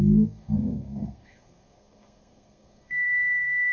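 Two short low-pitched bursts in the first second or so. Then, about three seconds in, a steady pure test tone of about 2 kHz starts abruptly: a calibration tape played back on a Sony TC-765 reel-to-reel deck at 3¾ inches per second, its pitch a touch under 2 kHz because the tape speed is close but not yet exactly set.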